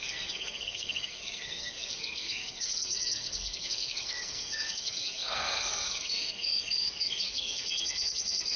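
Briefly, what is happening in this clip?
Tropical forest ambience: many birds chirping and calling over a dense chorus of fast insect trills.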